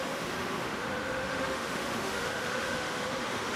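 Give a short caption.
Dutch ambulance two-tone sirens sounding in traffic, alternating steadily between a high and a low note.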